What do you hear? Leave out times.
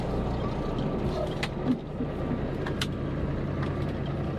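Semi-truck's diesel engine running steadily at low revs, heard from inside the cab as the tractor backs up to couple the lowboy trailer's gooseneck.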